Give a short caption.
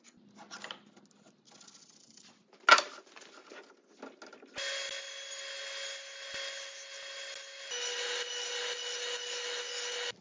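Timber beams and braces handled on a workbench: a string of wooden knocks, scrapes and rubs.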